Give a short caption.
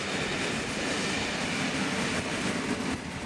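A Class 67 diesel locomotive runs through at speed.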